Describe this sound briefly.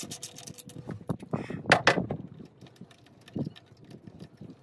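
Hand ratchet with a 10 mm deep-well socket clicking in quick bursts as the fuel-rail bolts are backed out.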